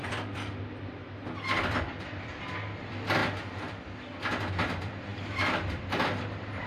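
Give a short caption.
Steel melt shop furnace area: a steady low hum under frequent, irregular sharp cracks and bangs.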